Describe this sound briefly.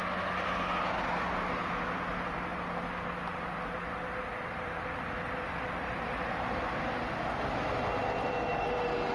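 Road traffic.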